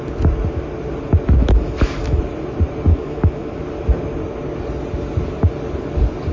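Steady low hum of aquarium equipment with irregular low thumps and sharp clicks scattered through, the loudest about one and a half seconds in, and a short hiss soon after.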